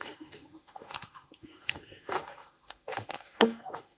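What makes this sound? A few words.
kindling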